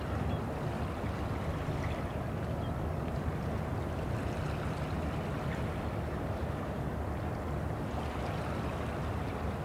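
Harbour ambience: a steady low rumble of boat engines, with water sloshing faintly.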